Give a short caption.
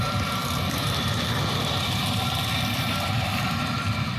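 Twin jet engines of a Viva Aerobus Airbus A320 running at taxi power.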